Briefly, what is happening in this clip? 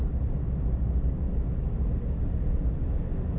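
Steady low rumble of road and engine noise heard inside the cabin of a Suzuki Jimny cruising at expressway speed, its 658 cc turbocharged three-cylinder engine running under the tyre noise.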